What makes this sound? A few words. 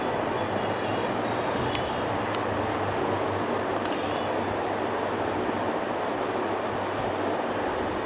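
plastic packet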